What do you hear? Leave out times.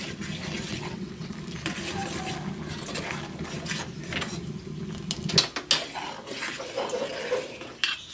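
Metal spoon stirring and scraping around a metal saucepan of sauce.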